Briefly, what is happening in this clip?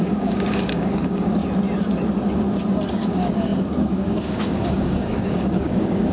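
Steady low rumble of an Airbus A320's jet engines heard from inside the cabin at a window seat, with the plane on the ground.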